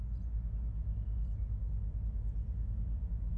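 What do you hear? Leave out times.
Steady low rumble of an approaching diesel-hauled train still some distance off, with wind buffeting the microphone. A few faint high chirps sound above it.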